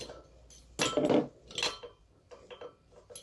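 Metal clinking and knocking as a bolt-type pulley remover and its bolts are taken off a harmonic balancer pulley. The loudest clinks come about a second in, with lighter ticks after.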